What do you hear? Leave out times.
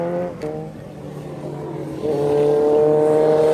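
Sport motorcycles powering through a bend one after another, engines revving, the engine note climbing and falling with the gear changes. A few short, loud bursts of noise break in along the way.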